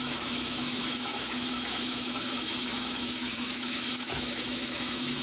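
Steady background hiss with a constant low hum, as in room tone from a phone microphone; a faint click about four seconds in.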